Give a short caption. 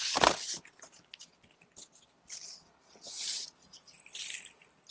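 Paper and plastic record sleeves rustling and sliding as a vinyl LP is drawn out of its printed paper inner sleeve and handled. It comes as a string of short swishes.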